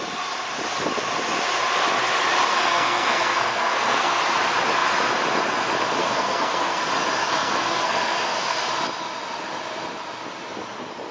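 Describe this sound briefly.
CrossCountry Voyager diesel multiple unit passing at speed.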